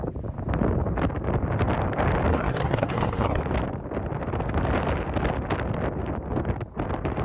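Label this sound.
horse hooves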